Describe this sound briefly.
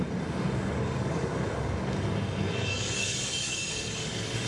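A train running past with a steady low rumble and a high, thin wheel squeal.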